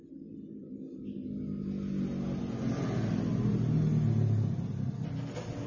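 A low engine rumble that grows louder over the first three or four seconds, then holds steady.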